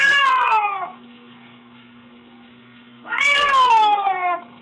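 Domestic cat meowing twice, two long, loud meows that fall in pitch, about three seconds apart: distress calls from a cat freshly sprayed by a skunk while it is being washed.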